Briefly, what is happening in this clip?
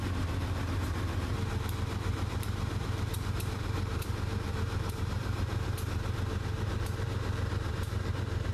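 Amtrak GE P32-8 (Dash 8) diesel-electric locomotive idling at a standstill: the steady rumble of its V12 diesel.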